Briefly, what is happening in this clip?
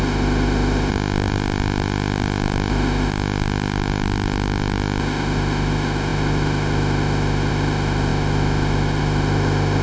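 Helicopter in flight: a steady, unchanging drone made of several engine and rotor tones.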